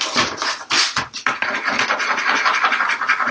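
A pen scribbled rapidly back and forth on paper, a quick run of scratchy strokes starting just after the start, to get a purple pen that won't write to start flowing.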